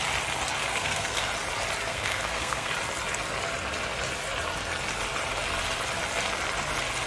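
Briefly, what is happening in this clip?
Yam, tomato and peas sizzling steadily as they sauté in a pot.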